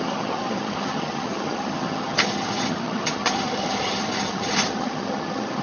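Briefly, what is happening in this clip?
Wire-feed welder's arc laying a tack weld.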